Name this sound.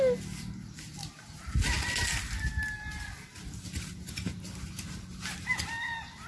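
rooster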